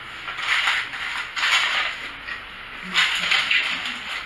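Crunching and crackling from chewing and handling fried chicken, in three short bursts, the last with a couple of sharp clicks.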